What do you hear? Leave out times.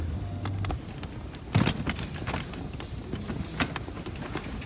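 Wood fire crackling in a pipe wood-gas camp stove: faint, irregular pops and snaps.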